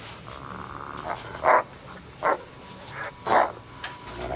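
A dog makes three short vocal sounds, about a second apart. A faint steady whine comes in about halfway through.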